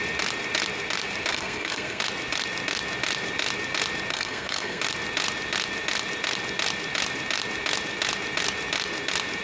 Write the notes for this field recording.
This is the sound of pages being collated on a machine at Williams Press, Berkshire, where the KNITSONIK Stranded Colourwork Sourcebook was printed.